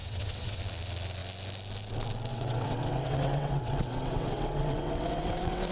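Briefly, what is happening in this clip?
Onboard sound of a Kawasaki inline-four motorcycle engine under way.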